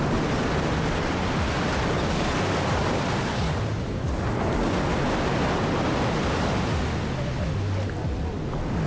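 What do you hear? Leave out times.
Ocean surf breaking on a beach.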